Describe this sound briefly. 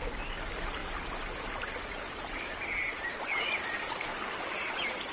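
A steady rushing hiss, like running water, slowly fading down, with a few faint high chirps over it.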